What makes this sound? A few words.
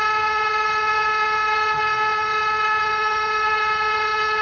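siren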